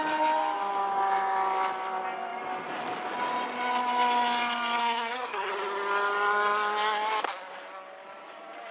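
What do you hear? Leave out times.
GT1 and GT2 race cars' engines at high revs as they pass at speed, several engines overlapping, the pitch stepping up and down with gear changes.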